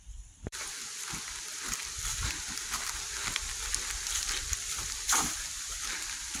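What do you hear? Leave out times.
Footsteps crunching along a dry dirt trail with steady rustling of leaves and brush.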